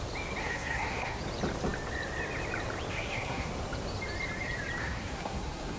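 Outdoor ambience: small birds chirping and warbling in short phrases over a steady background hiss.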